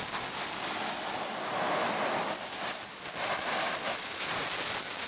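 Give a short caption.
Homemade turbojet engine with a centrifugal compressor running loud and steady: a dense exhaust rush under a high compressor whine.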